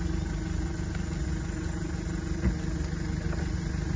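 A small engine running steadily at an even idle-like pitch, with one brief knock about two-thirds of the way through.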